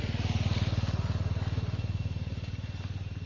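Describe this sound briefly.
A small engine running.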